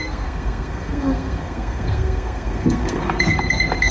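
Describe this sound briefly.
Panasonic SR-SPX104 rice cooker's control panel beeping as its time keys are pressed to set the cook-finish timer.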